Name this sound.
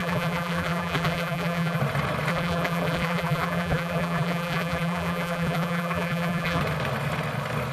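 coffee grinder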